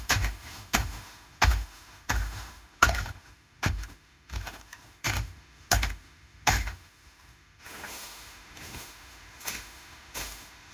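A hand hoe chopping into earth in steady strokes, about ten heavy thuds roughly two-thirds of a second apart. About seven and a half seconds in, these give way to softer scraping strokes as the hoe is dragged through dry leaf litter and brush.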